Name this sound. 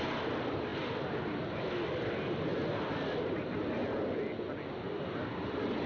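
jet engine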